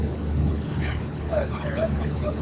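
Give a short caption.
A steady low drone of heavy diesel machinery.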